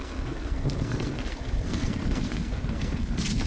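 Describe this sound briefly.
A mountain bike ridden fast down a dirt singletrack, heard from a camera on the bike or rider: a steady rumble of tyres rolling and wind on the microphone, with rattles and clicks from the bike over roots and bumps.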